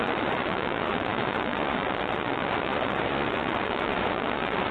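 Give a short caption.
Steady, loud rush of water, an even hiss without any breaks.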